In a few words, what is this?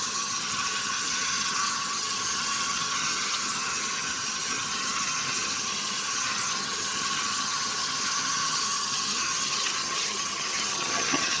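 water tap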